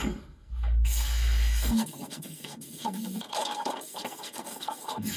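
Aerosol can of silicone spray hissing in a burst of about a second, lubricating under a treadmill's running belt. It is followed by rubbing and handling of the belt with one sharp click, and a second spray burst starts near the end.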